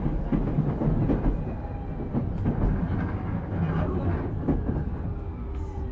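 Interior running sound of a JR East E231-1000 series electric train: wheels clattering over rail joints with a steady underfloor rumble. About five seconds in the clatter eases and a faint, slowly falling whine from the Hitachi IGBT VVVF inverter comes through as the train slows.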